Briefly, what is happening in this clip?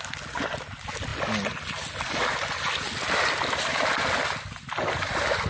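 Shallow muddy water sloshing and splashing as a man wades and gathers a wet cast net, with small scattered splashes and clicks.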